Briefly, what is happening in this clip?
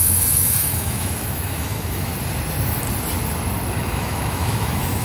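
Double-stack intermodal freight train rolling past, a steady low rumble of wheels on rail.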